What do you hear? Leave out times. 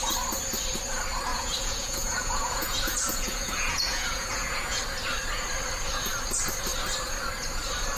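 Forest ambience.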